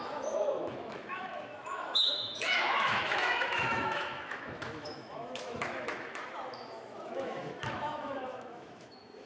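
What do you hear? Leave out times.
Basketball bouncing on a hardwood gym floor during play, with many short strikes.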